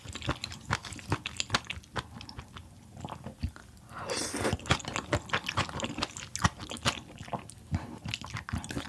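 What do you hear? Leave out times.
A person chewing and biting seafood close to the microphone, with dense, quick wet mouth clicks and smacks, pausing briefly a few times.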